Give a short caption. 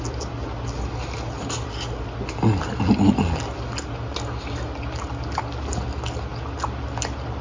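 Close-up chewing of a grilled cheese spam sandwich: wet mouth clicks and smacks over a steady low hum.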